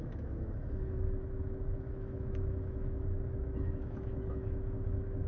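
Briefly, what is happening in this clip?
Lorry engine running steadily on the move.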